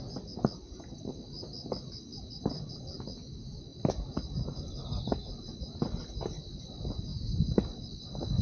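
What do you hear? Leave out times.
Night insects calling continuously: a high, rapidly pulsing trill over a steady high tone. Irregular footsteps on the trail sound underneath.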